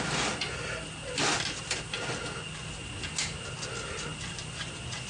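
Scattered light clicks and taps of metal bolts being handled and run in by hand on a tractor's hydraulic filter cover, with one sharper click about three seconds in, over a faint steady hum.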